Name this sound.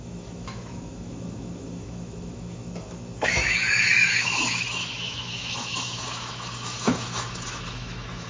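steam wand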